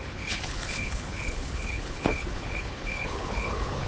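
A cricket chirping in a steady rhythm, about two short high chirps a second, over a faint low hum. A single sharp click comes a little past two seconds in.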